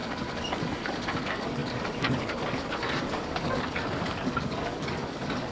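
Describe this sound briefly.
Potato windrower working a row: a steady engine drone with the rattle of its chain conveyor and the clatter of soil, rocks and potatoes.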